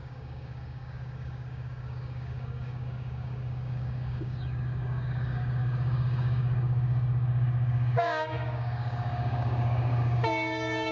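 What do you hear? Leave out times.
An EMD WDP4 diesel locomotive's two-stroke engine runs with a deep steady drone. Its multi-note horn gives a short blast.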